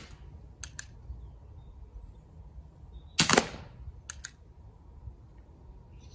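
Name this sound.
airsoft revolver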